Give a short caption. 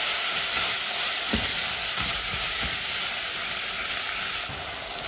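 Minced beef and onion sizzling in hot oil in a non-stick pot, with a silicone spoon stirring and scraping it, giving a few soft knocks against the pot. The meat is browning after salt and spices have been added.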